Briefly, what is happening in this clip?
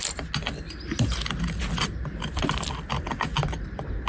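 Concrete pieces being broken out of a freshly cut wall chase and picked away by a gloved hand: irregular small clinks, knocks and scrapes of concrete fragments against the concrete.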